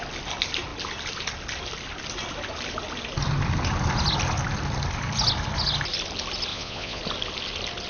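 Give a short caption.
Water from a garden hose trickling and splashing into a plastic bowl as meat is rinsed.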